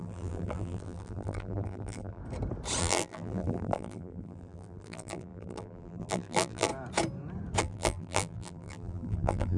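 Milwaukee cordless driver running a screw in with a short burst about three seconds in, then a run of sharp clicks and knocks from the driver and bit on the metal fan-motor mount in the second half.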